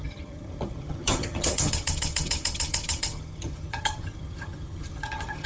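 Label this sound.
gas igniter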